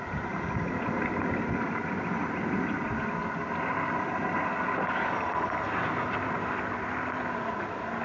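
A small boat running along a river: a steady low motor hum mixed with water noise, with a few light ticks.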